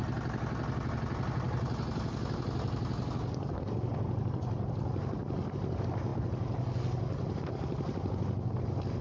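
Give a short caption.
Small wooden fishing boat's motor running steadily underway at sea, with wind and water noise over it.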